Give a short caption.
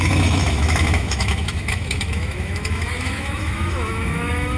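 Golf cart running at low speed: a low motor hum that swells and eases off.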